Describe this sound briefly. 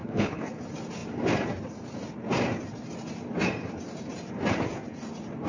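Heavy forge-shop machinery.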